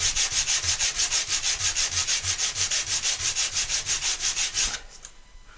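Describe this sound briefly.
A small wooden block being sanded by hand on a flat sandpaper board: rapid, even back-and-forth strokes of wood on sandpaper.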